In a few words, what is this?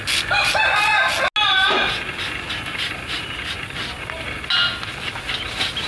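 rooster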